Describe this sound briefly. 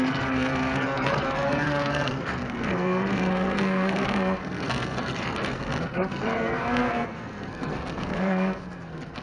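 Mazda RX2 rally car's rotary engine revving hard from inside the cabin. The note climbs steadily through the gears and drops sharply several times at gear changes and lifts.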